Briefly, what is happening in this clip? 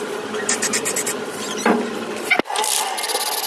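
Aerosol spray-paint can with a clip-on trigger handle hissing in a series of short bursts with brief pauses.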